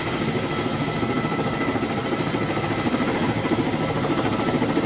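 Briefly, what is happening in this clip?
Kamov Ka-32A11BC helicopter hovering low, its coaxial rotors and turboshaft engines running steadily with a high whine over the rotor noise.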